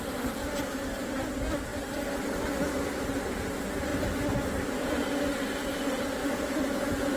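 A large number of Korean native honeybees (Asian honeybees) buzzing around an opened hive box, a dense steady hum; the disturbed colony is defensive and stinging.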